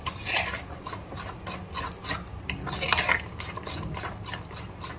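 Spoon stirring thick cake batter in a glass bowl: irregular wet scraping strokes with a few light clicks, as Eno fruit salt is mixed into the batter.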